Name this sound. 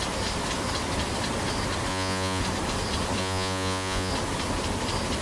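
cricket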